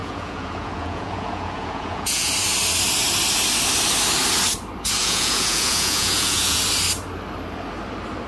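Gravity-feed air spray gun spraying paint: two trigger pulls, each a loud, even hiss of air and atomised paint, the first about two and a half seconds long and the second about two seconds, separated by a short break.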